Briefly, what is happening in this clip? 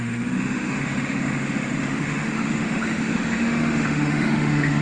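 An off-road 4x4's engine working across soft grassy ground.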